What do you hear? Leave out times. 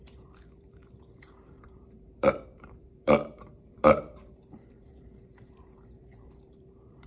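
A man burping loudly several times in clusters, shortly after a swig from a can, with mouth-close chewing between the burps, over a faint steady hum.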